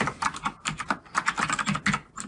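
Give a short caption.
Fast typing on a computer keyboard: runs of rapid keystrokes broken by short pauses.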